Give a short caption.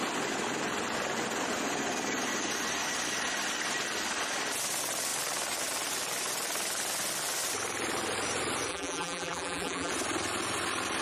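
Aircraft engines on an aircraft carrier's flight deck: a steady loud roar with high turbine whines, changing abruptly at several cuts.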